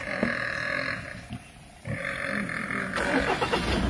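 Warthog squealing in distress while a leopard holds it down: two harsh, steady squeals of about a second each, with a short pause between them. Near the end a louder, noisier rumble comes in.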